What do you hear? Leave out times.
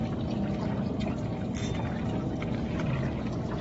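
Water lapping and trickling against a boat's hull, over a low steady hum.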